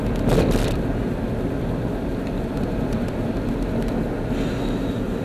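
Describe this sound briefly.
Steady engine and tyre noise heard inside a moving car's cabin, with a low hum and a few brief knocks.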